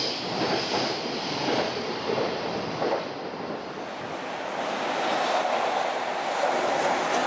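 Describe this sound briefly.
Freight train container wagons rushing past at speed, with a rapid, irregular clickety-clack of wheels over the rail joints.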